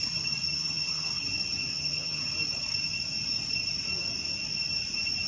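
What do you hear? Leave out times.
Steady high-pitched drone of insects, one unbroken tone with a fainter higher tone above it, over a low rumbling background noise.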